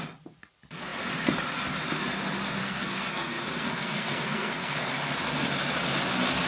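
Electric motor and gears of a Lima model diesel locomotive whirring steadily as it runs along the track. The sound drops out briefly about half a second in and cuts off suddenly at the end.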